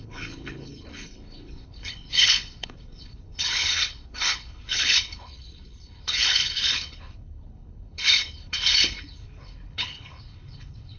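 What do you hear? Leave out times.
Hands scooping and pressing potting soil into a pot around a freshly repotted elephant ear plant.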